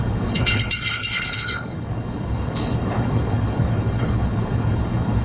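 Glass clinking and jingling for about a second, starting about half a second in, as a glass pitcher is lifted off a brass serving tray. Under it, a steady low rumble of room noise.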